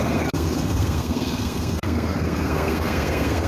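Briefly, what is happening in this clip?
Helicopter running close by: a loud, steady low drone from its rotor and engine.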